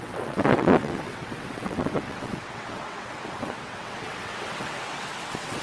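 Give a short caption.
Street traffic on a wet road.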